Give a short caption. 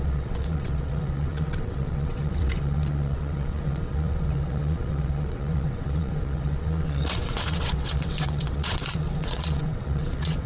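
Steady low hum inside a car, with scattered scrapes, clicks and rustles from a plastic fork in a paper food tray and a paper salt packet.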